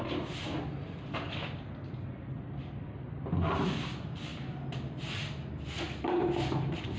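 Short hand broom sweeping a brick floor: irregular swishing strokes, the loudest about six seconds in.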